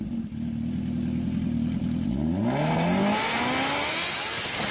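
Kawasaki H2R's supercharged inline-four engine idling steadily, then revved sharply about two seconds in, the pitch climbing fast and the exhaust turning loud and rough as it is held at high revs toward the end.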